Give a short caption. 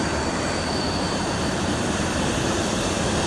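Norfolk Southern freight train of covered hopper cars rolling across a railroad overpass: a steady rumble that does not let up.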